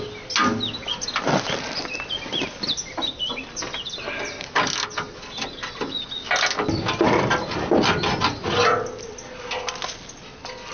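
Ratchet spanner clicking on a rusty bumper bolt, then metal clanks and scrapes as the Land Rover's steel front bumper is worked loose, with a brief ringing clank near the end. Small birds chirp in the background.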